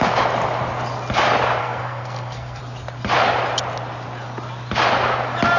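AK-pattern rifle fired at a distance during a match stage: four single shots about one and a half to two seconds apart, each trailing off in an echo.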